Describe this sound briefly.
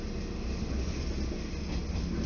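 Cabin noise of a moving electric commuter train: a steady low rumble with a constant hum, and now and then a sharp clack of the wheels over rail joints.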